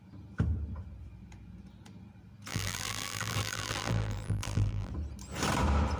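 Power drill-driver driving a screw through a metal drawer slide into the wooden drawer side, running in two bursts: a longer one about two and a half seconds in, its motor whine rising as it spins up, and a shorter one near the end, with small clicks before each.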